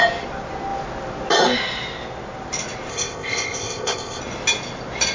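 A whisk and a mixing bowl clinking against a ceramic crock pot insert: a sharp knock just before one and a half seconds in, the loudest sound, then light clinks about twice a second as the whisk scrapes cream soup out of the bowl into the pot.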